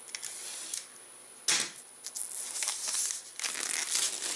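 Plastic wrap crinkling and rustling as a stack of cardboard board-game tiles is handled and unwrapped. There is one sharp, louder rustle just before one and a half seconds in, then a run of crinkling.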